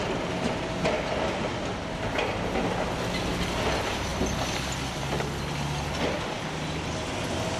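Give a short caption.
Liebherr R 954 demolition excavator's diesel engine running steadily while its hydraulic crusher jaws break up reinforced concrete, with repeated crunches and cracks.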